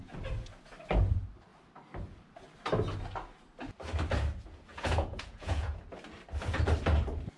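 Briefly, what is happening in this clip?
Irregular knocks, thuds and rubbing as a reel of electrical cable is picked up, carried and unwound, with footsteps on a wooden floor.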